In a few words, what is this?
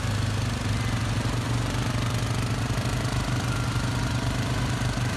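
ATV engine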